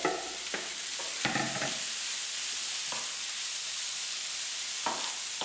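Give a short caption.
Diced courgette and aubergine frying in hot olive oil in a frying pan, sizzling steadily, as they are tipped in and stirred with a wooden spoon; the spoon knocks and scrapes against the pan in short irregular strokes.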